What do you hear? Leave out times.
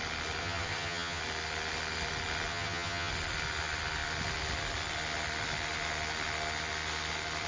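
Worx cordless mini rotary hammer drilling a 12 mm hole into concrete, running steadily under load, and boring through without trouble.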